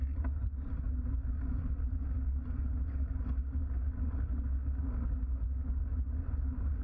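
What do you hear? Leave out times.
Mountain bike rolling along a packed dirt path, heard from a camera mounted by the wheel: a steady low rumble of tyre and frame vibration, with a few small clicks and rattles.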